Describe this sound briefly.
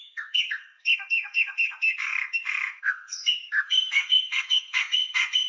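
Chopi blackbird (pássaro preto) singing: a few separate calls.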